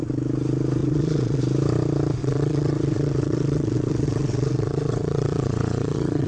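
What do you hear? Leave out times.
Pit bike's small single-cylinder engine running close to the helmet camera, the note rising and falling a few times with the throttle over rough ground.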